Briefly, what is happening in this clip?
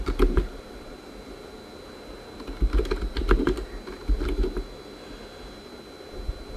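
Computer keyboard being typed on in short bursts of keystrokes.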